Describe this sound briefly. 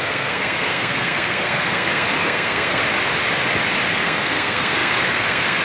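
Waterfall pouring down a rock face: a steady rush of falling water that swells and fades a little in level.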